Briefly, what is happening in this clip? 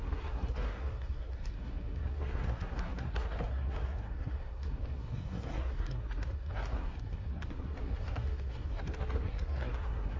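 Wind buffeting the microphone of a mountain bike descending a rough trail, with a steady low rumble and frequent short knocks and rattles from the tyres and bike over the ground.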